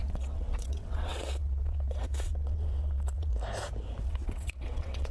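Close-miked biting and chewing of a soft cream-filled custard pastry, wet mouth sounds coming in short spurts, the loudest about one and a half and three and a half seconds in, over a steady low hum.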